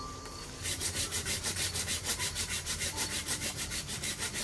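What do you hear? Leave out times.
Hand saw cutting bamboo.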